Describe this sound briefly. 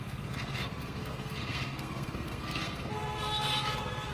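Motor-driven sugarcane juice crusher running: a steady low engine drone.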